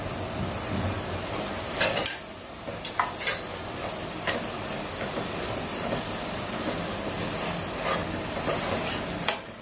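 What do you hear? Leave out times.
Onion and tomato masala sizzling in a metal pressure cooker pan while a spatula stirs it, scraping the pan with a sharp click now and then.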